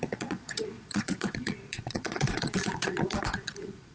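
Typing on a computer keyboard: a quick, uneven run of key clicks that stops near the end.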